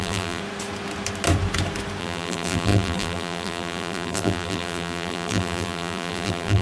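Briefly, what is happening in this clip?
Plastic building bricks clicking and snapping as they are pressed onto baseplates, in scattered irregular clicks.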